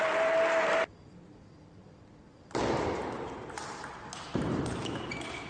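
A loud, noisy din cuts off suddenly about half a second in, followed by quiet. From about two and a half seconds in, a table tennis rally is heard: the ball clicks sharply off bats and table, and the hits come closer together near the end.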